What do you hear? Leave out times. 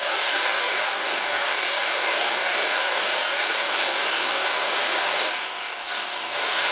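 OMAX abrasive waterjet cutting through a Conair Ion Shine hair dryer's plastic housing: a steady, hissing rush of high-pressure water that dips in level a few times.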